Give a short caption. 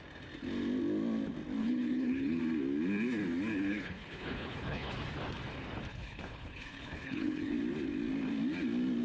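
KTM 300 XC two-stroke dirt bike engine under race riding, opening up hard in repeated loud bursts and dropping back between them as the rider works the throttle.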